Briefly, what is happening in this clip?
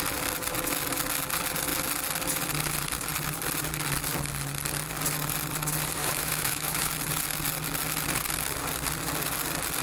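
Honda Civic rally car's 1.6-litre four-cylinder engine heard from inside the cabin at sustained high revs, with a steady hiss of tyres on gravel. The engine note climbs slowly.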